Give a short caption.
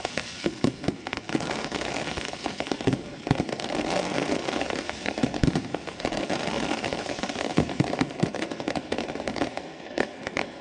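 Aerial fireworks display: a dense, continuous crackling and popping of bursting shells.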